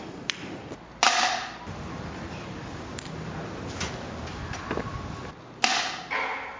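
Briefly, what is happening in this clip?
A string of sharp knocks and taps of balls striking hard surfaces.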